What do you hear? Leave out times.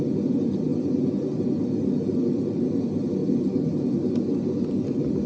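Steady low rumble with no speech.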